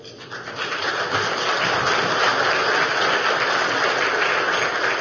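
Audience applauding. It swells up about half a second in and holds steady, then cuts off suddenly near the end.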